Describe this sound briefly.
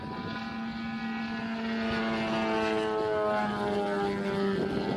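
Engine and propeller of a giant-scale Extra 330SC radio-controlled aerobatic model plane in flight.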